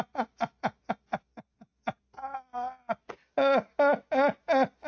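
A man laughing: a long run of short, rhythmic 'ha' pulses, about four or five a second, louder in the second half.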